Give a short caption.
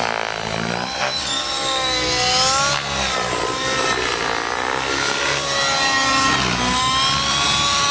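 Align T-REX 700 nitro RC helicopter flying 3D manoeuvres: its two-stroke glow engine and rotor blades make a steady, high whine whose pitch keeps bending up and down as the helicopter loads and turns.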